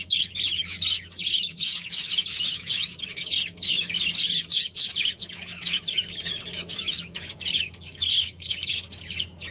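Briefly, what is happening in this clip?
Budgerigars chattering, with a dense, unbroken stream of quick high-pitched chirps and squawks, over a steady low hum.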